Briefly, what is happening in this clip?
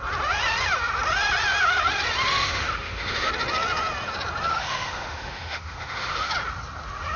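Electric motors and gearboxes of scale RC 4x4 crawler trucks whining as they drive up a muddy bank, the pitch wavering up and down with the throttle, over a steady low rush.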